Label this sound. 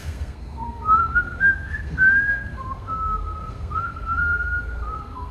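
whistling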